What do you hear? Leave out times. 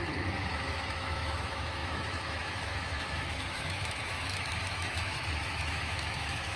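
Model freight train rolling past close by: a steady rush of many small wheels running on the rails, with faint fine clicking.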